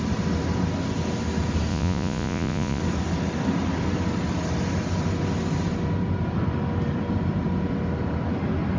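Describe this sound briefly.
Lucas Precision 7-inch floor-type horizontal boring mill running under power: a steady mechanical rumble with a constant hum.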